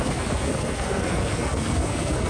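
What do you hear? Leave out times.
Wind rumbling on the microphone aboard a moving boat, mixed with water noise.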